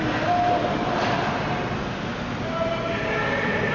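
Ice hockey game ambience in a rink: a steady wash of skates on the ice and spectators calling out, with a brief hiss about a second in.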